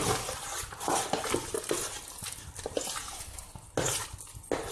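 Thick moong dal batter being mixed by hand in a stainless steel bowl, wet stirring broken by irregular sharp knocks against the bowl, as a little water is worked in to thin it.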